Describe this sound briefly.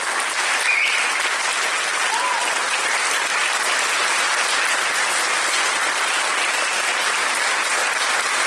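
Audience applauding steadily, with a few short cheers heard over the clapping.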